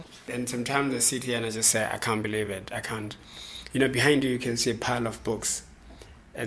Amakhosi Cultural Centre, Makokoba, Bulawayo, Zimbabwe - Empty archives...
… the same counts for books published in the country, Cont continues… “what are we doing…?! … we are not capturing our own footsteps for future generations…”
29 October 2012